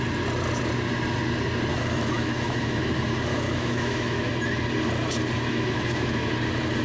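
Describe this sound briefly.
A steady machine hum made of several fixed tones.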